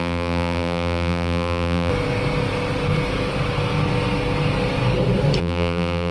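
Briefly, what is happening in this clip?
Steady low mechanical hum.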